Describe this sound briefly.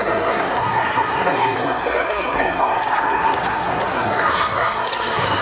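Basketball game sounds in a large sports hall: a ball bouncing on the hardwood floor in repeated thuds, with players' voices calling out over it.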